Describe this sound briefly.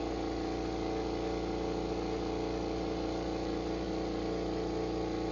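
GasGas MotoGP bike's KTM RC16 1000 cc V4 engine running at a steady warm-up idle, holding an even pitch without revving.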